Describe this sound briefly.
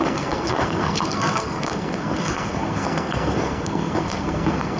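A person chewing and biting crispy fried food close to the microphone, with soft, irregular crunches.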